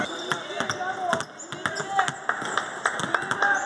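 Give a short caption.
Basketballs bouncing again and again on a court during a team practice, with voices calling out over the dribbling.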